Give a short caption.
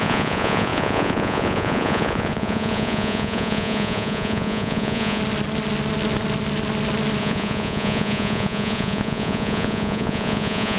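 Camera drone's motors and propellers whirring steadily, their pitch shifting a few times as it holds and drifts.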